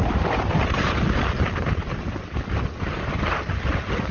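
Wind buffeting the microphone in uneven gusts, a rough low rumble with rushing noise.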